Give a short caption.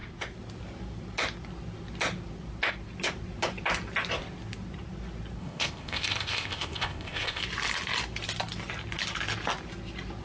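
Scattered sharp wet clicks from chewing a bite of candy bar.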